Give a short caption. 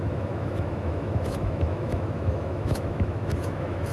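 Stylus tip tapping and sliding on a tablet's glass screen while digits are written.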